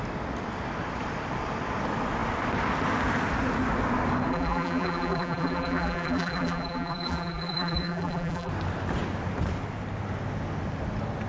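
Steady city traffic noise from passing cars, slowly building, with a thin high whine for a few seconds midway and a single sharp click about nine and a half seconds in.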